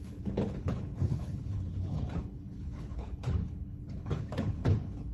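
Household items being handled on pantry shelves: scattered light knocks and clicks of packages and containers set down and moved, with some rustling, over a faint steady hum.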